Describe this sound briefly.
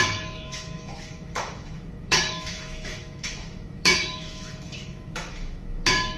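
Eggs cracked one after another against a stainless steel mixing bowl.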